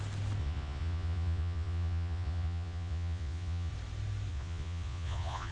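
Steady low rumble of wind buffeting the camera microphone, with faint water sounds as a smallmouth bass is let go in shallow river water.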